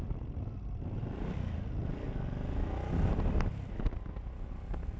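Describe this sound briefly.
Honda CX500 V-twin motorcycle engine running under way, picked up by a tiny mini DV camera's built-in microphone along with wind rumble.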